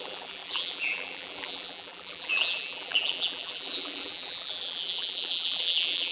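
Small songbirds calling, a scattered series of short high chirps and whistles, over a faint steady background hiss.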